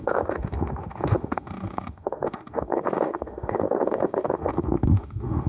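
Muffled sloshing and gurgling of water heard through a phone's submerged microphone, with irregular short knocks and clicks throughout.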